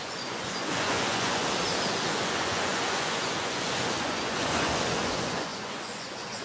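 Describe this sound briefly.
Ocean surf washing onto a sandy beach, a hiss of waves that swells and fades in long, slow surges.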